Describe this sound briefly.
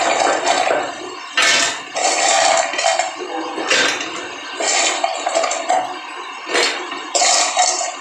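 Crisp fried chana-dal batter pieces dropped by hand into a stainless-steel mixer-grinder jar, with irregular clatters and rattles against the steel and a steady crunchy rustle between them.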